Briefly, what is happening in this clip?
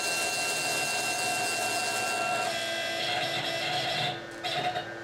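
Stepper motors of a 6090 CNC router whining as the gantry is jogged from a handheld pendant to bring the tool over the workpiece for zeroing.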